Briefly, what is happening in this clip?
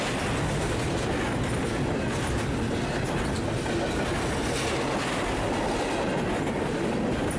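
Double-stack intermodal container well cars of a freight train rolling past close by, their steel wheels running steadily on the rails.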